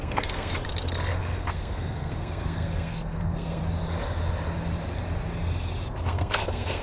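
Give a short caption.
Aerosol spray-paint can hissing through its stock cap in long sprays broken by short pauses, over a steady low rumble of road traffic.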